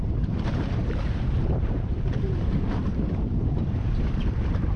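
Strong wind buffeting the microphone, with the wash of a choppy sea around a boat.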